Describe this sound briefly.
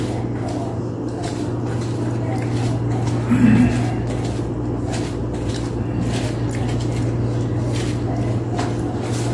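Hand-eating from a stainless steel bowl: small clicks of fingers and food against the metal and mouth sounds over a steady low hum.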